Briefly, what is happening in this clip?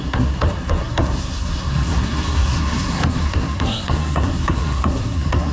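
Meat cleaver chopping cooked meat on a thick round wooden chopping block.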